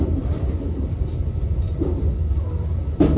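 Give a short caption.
Electric passenger train running along the track: a steady low rumble.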